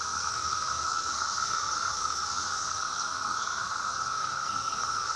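Chorus of periodical 17-year cicadas (Brood X), many males calling at once to attract mates. It is a steady, unbroken drone at two pitches, one middle and one high.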